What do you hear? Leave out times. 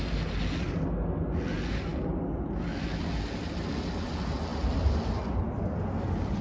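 Small four-wheeled RC buggy driving on a timber deck, its little DC gear motors running and its wheels rolling on the boards, a steady noisy sound with no clear pitch.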